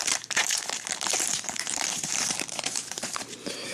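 A baseball card pack's crimped wrapper being torn open and crinkled by hand: a quick run of sharp crackles that thins out and quiets near the end.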